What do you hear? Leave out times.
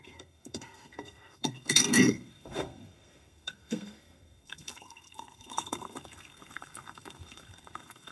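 A teaspoon stirring and clinking in a ceramic mug, mixing cocoa-and-spice powder with a little water into a thick paste.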